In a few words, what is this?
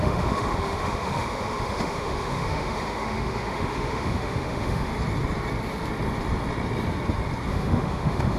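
tractor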